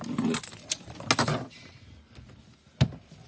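A few sharp knocks and clicks with stretches of rustling in between, the loudest knock about three seconds in.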